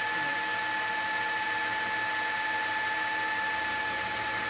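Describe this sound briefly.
Boxford 280T metal lathe running on its single-phase variable-speed inverter: a steady high-pitched whine from the motor and drive over a mechanical hum, while the tool takes the first facing cut on a small workpiece.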